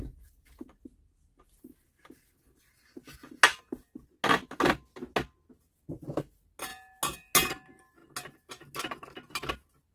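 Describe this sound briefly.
Small metal parts and tools of a cordless circular saw being handled during disassembly: irregular clicks, clinks and knocks, a few with a short metallic ring.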